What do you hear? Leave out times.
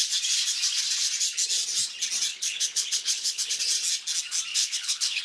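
A flock of budgerigars chattering without pause: a dense, high-pitched mix of chirps, warbles and squawks.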